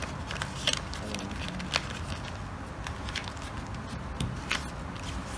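A sheet of paper being folded and creased by hand: faint rustling with a few sharp crackles, the loudest about a half, one and a half and four and a half seconds in.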